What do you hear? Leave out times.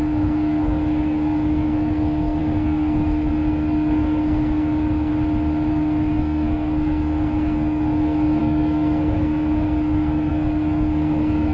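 Small outboard motor running at a steady speed under way, holding one even pitch. It is running again after a mouse-chewed spark plug wire was repaired.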